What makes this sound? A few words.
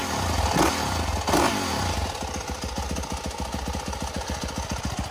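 dirt bike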